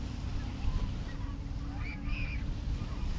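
Wind on the microphone at the shoreline over gentle surf, with faint distant voices and a brief higher call about two seconds in.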